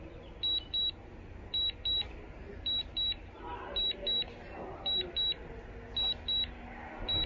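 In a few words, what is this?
drone controller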